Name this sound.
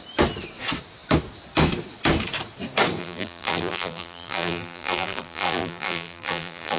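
knocking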